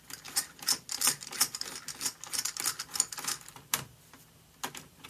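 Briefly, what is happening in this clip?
Runs of rapid small clicks from a hand screwdriver backing out small screws from a laptop's metal chassis, in about four bursts separated by pauses.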